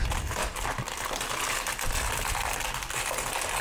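Cardboard candy box being torn open by hand, with the plastic wrapper inside crinkling: irregular crackling and rustling with a few sharper snaps.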